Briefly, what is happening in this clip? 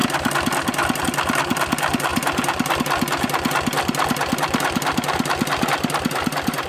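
Dongfeng S195N single-cylinder diesel engine running steadily, its firing strokes making a fast, even beat.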